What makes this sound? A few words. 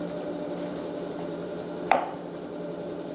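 gears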